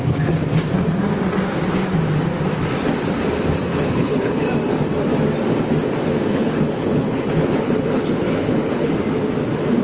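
San Francisco cable car running along its rails, a steady loud rumble of wheels and car body.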